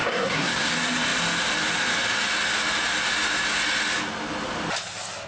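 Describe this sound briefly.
NC-driven multiroller bending machine running with a steady hiss and whir as a stainless-steel sheet is rolled into a tube.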